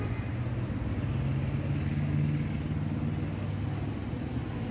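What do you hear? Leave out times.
Street ambience of road traffic.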